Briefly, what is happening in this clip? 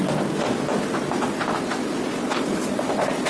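Chalk writing on a blackboard: a string of light, irregular taps and scratches.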